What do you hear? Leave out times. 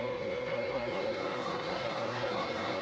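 Sawmill machinery running loud and steady with a constant whine.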